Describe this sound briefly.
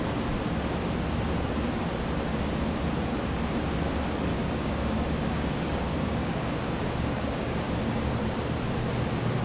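Many water-damage drying machines (centrifugal carpet air movers, axial fans and a dehumidifier) running together: a steady rush of blown air over a low hum, the sound of structural drying after a flood.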